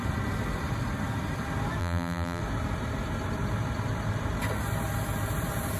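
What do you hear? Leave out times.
John Deere 6155R tractor's diesel engine running steadily as the tractor pulls a Pöttinger tillage implement slowly across the field.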